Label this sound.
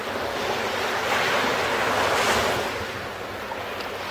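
waves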